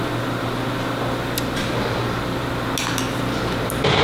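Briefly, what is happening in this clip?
Metal spoon clinking against a ceramic mug in a few light, separate taps as someone eats from the mug.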